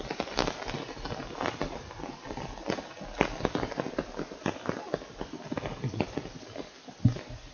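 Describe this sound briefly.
Irregular taps of rain dripping onto an open umbrella overhead, mixed with footsteps on wet timber-edged trail steps. A few sharper knocks stand out.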